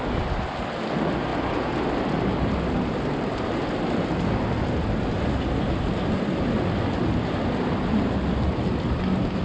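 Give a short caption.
Heavy rain falling steadily, drumming on an umbrella directly overhead and splashing on the wet pavement.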